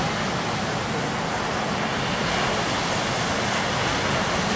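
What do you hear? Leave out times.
Ocean surf breaking along the shore.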